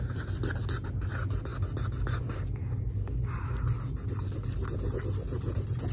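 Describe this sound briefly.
A felt-tip marker scribbling back and forth on paper in a run of quick, scratchy strokes.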